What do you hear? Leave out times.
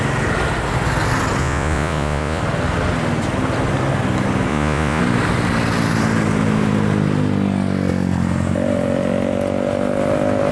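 Motorbike engine and street traffic heard from a moving motorbike.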